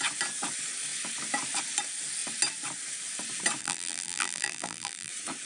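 Chopped vegetables sizzling in a frying pan while a spatula stirs them, with frequent irregular scrapes and taps of the spatula against the pan over a steady hiss.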